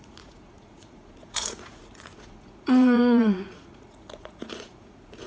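Crusty garlic French bread being bitten and chewed: one sharp crunch about one and a half seconds in, then faint crunching clicks. Midway a short hummed "mm" of enjoyment, falling in pitch, is the loudest sound.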